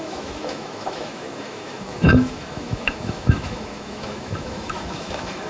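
A few knocks and thumps over quiet room noise. The loudest comes about two seconds in, with another sharp knock about a second later.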